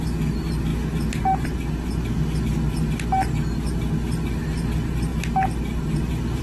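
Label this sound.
phone keypad beep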